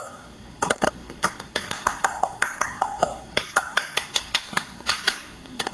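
African grey parrot giving a short call, then a long, regular run of sharp clicks, about four or five a second.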